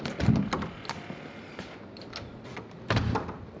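A door being unlocked and opened by its knob and deadbolt: a run of metal clicks and rattles, with two heavier thumps about half a second in and just after three seconds.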